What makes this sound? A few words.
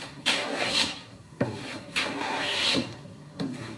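hand plane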